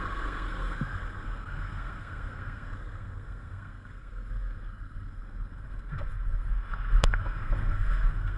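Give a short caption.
A 250 cc four-stroke single-cylinder dual-sport motorcycle running along a dirt trail, heard from the rider's helmet, with a steady low rumble throughout.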